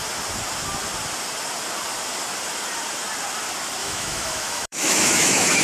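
Steady rushing noise of floodwater running through a street. About four and a half seconds in, it breaks off sharply and is followed by the louder, denser rush of a muddy flood torrent.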